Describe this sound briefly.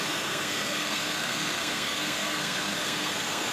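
Vertical band sawmill for round logs running and sawing a log fed on its carriage: a steady, loud machine noise with a constant hum.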